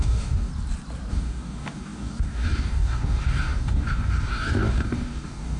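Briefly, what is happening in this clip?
Outdoor lakeside ambience: a steady low rumble on the microphone, with a few short bird calls and scattered clicks.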